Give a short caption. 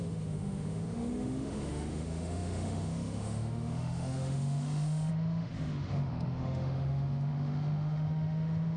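Lamborghini Countach V12 engine running at steady revs.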